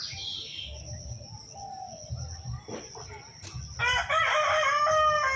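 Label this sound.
rooster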